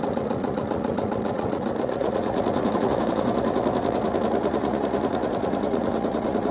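Sewing machine running steadily at high speed while free-motion quilting, the needle stitching through the quilt layers in a rapid, even rattle.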